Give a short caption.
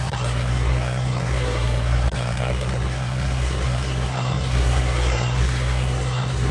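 Kubota diesel tractor engine running steadily at constant speed while mowing grass, a low even hum.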